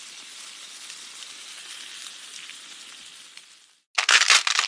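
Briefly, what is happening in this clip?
Hands working slime and squeezing soft crafted fake-food items. First come scattered small sticky clicks and pops.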